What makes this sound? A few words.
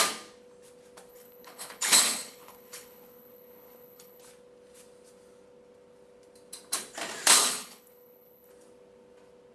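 cordless drill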